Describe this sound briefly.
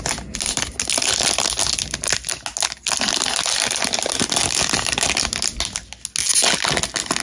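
Foil wrapper of a Panini Prizm football trading-card pack crinkling and tearing as it is handled and ripped open, on and off with short pauses.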